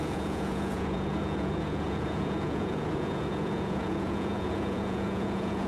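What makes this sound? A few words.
diesel locomotive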